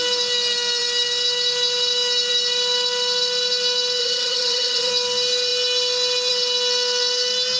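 Trim router used as a CNC spindle running at a steady high whine while its bit cuts a groove into a board. Underneath, a lower hum from the machine's axis motors changes pitch a couple of times as the cutting path changes direction.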